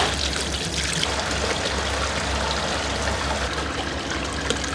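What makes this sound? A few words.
pouring liquid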